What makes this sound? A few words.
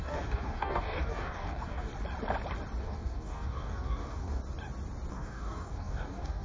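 fish splash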